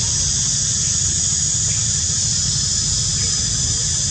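Steady high-pitched insect drone in forest undergrowth, unbroken throughout, over a low rumble.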